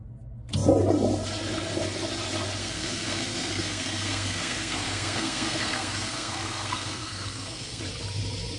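Flushometer-valve toilet flushing. A sudden rush of water comes about a second in, then a strong steady flow for several seconds, easing off and stopping just before the end.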